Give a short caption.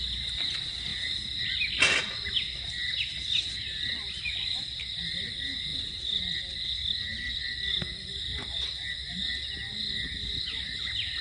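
A steady high-pitched insect drone at two pitches.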